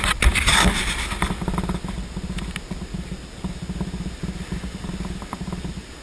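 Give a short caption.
Handling noise from a GoPro HD Hero2 being set in place.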